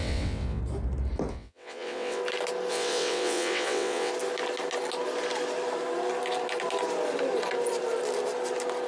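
Pliers and the plastic clips of a Porsche 911 door clicking and tapping as they are worked loose, with many irregular sharp clicks. A low hum cuts out abruptly about one and a half seconds in, leaving a faint steady tone under the clicks.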